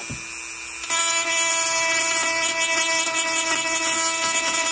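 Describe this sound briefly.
Hand-held rotary tool running at high speed, grinding a rib off the plastic back plate of a Briggs & Stratton primer bulb.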